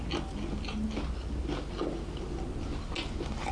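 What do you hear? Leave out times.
Close-miked chewing of a mouthful of fried rice, with many small irregular wet clicks and smacks from the mouth. Now and then a wooden spoon scoops rice from the plate.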